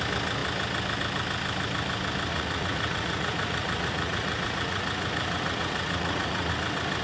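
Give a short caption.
Road vehicles idling at a closed railway level crossing, with the crossing's warning bells ringing steadily.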